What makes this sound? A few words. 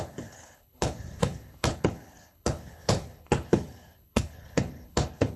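knocking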